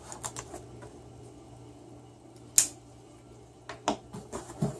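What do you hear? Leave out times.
Cardboard box being opened by hand: scattered clicks, scrapes and taps of cardboard and packing tape.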